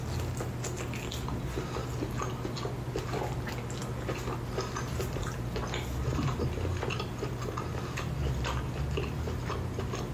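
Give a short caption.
A person chewing a bite of smoked chuck steak: faint, irregular mouth clicks and chewing noises over a steady low hum. The meat is a little chewy.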